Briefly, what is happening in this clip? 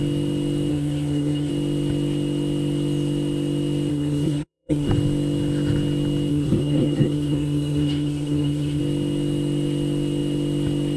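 Refrigerator humming steadily, a low hum with a thin high steady tone above it and a few faint ticks.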